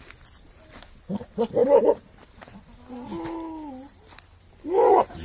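Goats bleating: a loud, broken call about one and a half seconds in, a longer steady bleat around three seconds in, and another loud call about five seconds in.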